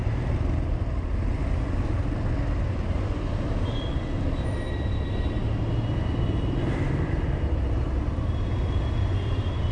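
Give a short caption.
Bajaj Pulsar 150's single-cylinder engine running at low speed in stop-and-go traffic, under a steady low rumble.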